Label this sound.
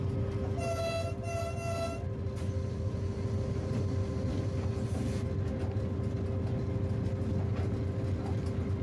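diesel locomotive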